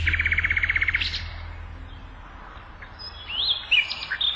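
A songbird singing: short whistled notes, each phrase ending in a rapid trill, with a pause of about two seconds between a first phrase and a second that starts about three and a half seconds in.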